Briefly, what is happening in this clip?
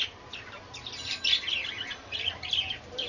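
Several budgerigars chirping and chattering: scattered short high calls.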